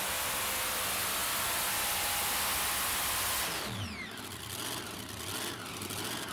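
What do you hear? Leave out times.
Modified pulling tractor's twin supercharged engines running at full power under load, the pitch wavering as it pulls.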